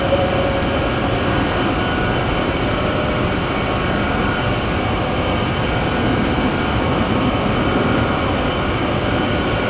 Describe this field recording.
what you can hear early morning, from the window of the guest room of the Brno art house.